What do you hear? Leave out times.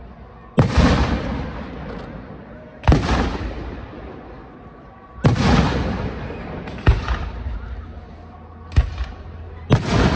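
Aerial firework shells bursting overhead: about nine sharp bangs at uneven intervals, each trailing off in a fading rumble and echo.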